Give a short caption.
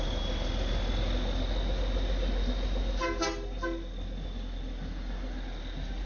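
Slow traffic on a flooded, potholed gravel road: car engines running at low speed with tyres through water and gravel, and a few short car-horn toots.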